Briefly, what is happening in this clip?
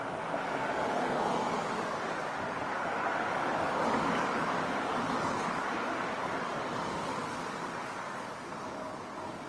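Road traffic: a car passing on the road.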